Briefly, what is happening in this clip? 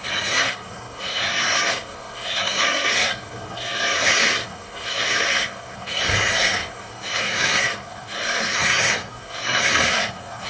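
Hand-held thread chaser cutting threads into a wooden insert spinning on a lathe.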